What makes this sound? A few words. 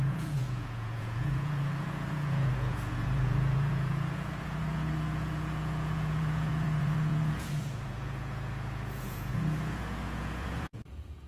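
truck engine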